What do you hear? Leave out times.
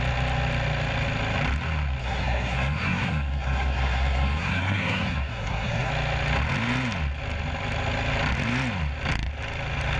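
An engine running steadily.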